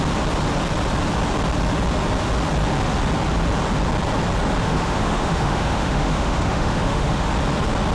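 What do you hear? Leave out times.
Steady, loud drone of a vehicle's engine and tyres driving through a highway road tunnel, with the noise of surrounding traffic.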